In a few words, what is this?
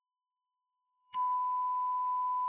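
test tone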